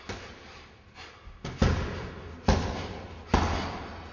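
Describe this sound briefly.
Punches landing on a hanging heavy punching bag: a long run of dull thuds, each trailing off.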